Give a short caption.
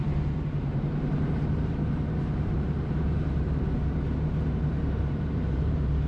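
Small fishing boat's engine running steadily while under way, a constant low drone with water and wind noise over it.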